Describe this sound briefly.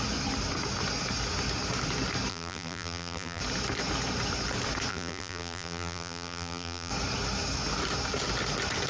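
Ankarsrum stand mixer mixing water and shrimp fry mix into a batter.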